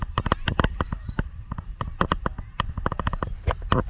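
Footsteps on dry grass: a quick, irregular run of crackles and thuds, over a steady low rumble.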